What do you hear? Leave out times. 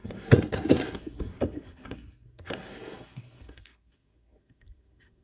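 Hands unfolding a white paperboard cake box: the paperboard rustles and crinkles, with sharp clicks and taps as the flaps are opened.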